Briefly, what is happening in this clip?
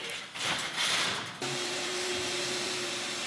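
Sheet-metal scraps and hand tools clanking and scraping as they are cleared off a metal-topped fabrication table, with several sharp clanks.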